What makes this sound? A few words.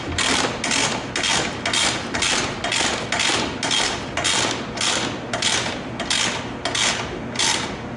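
ratchet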